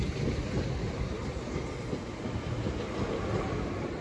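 A train moving on the track: a steady low rumble of wheels on the rails.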